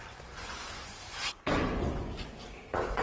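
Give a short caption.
Long metal standing-seam roofing panel being carried and handled.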